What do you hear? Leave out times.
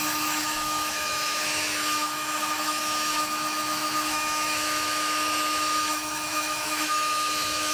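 Electric heat gun running steadily, a rush of blown air over a constant low motor hum and a higher whine.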